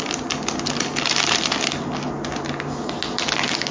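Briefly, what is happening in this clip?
Clear plastic packaging sleeve crinkling and crackling continuously as hands handle it and work a paracord survival bracelet out of it.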